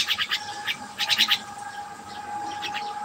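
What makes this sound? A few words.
bird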